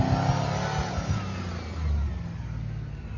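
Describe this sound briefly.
Land Rover trials vehicles' V8 engines revving under load on a steep off-road climb, the pitch rising and falling with the throttle.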